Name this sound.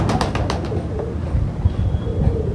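pigeon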